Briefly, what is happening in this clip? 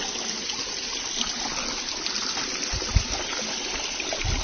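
Thin stream of water trickling and splashing down between boulders at the foot of a small waterfall, a steady hiss.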